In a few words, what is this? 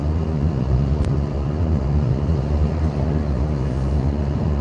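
car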